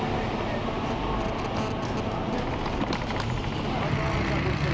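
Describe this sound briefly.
Engine and road noise inside a patrol car's cabin while it drives, a steady rumble throughout.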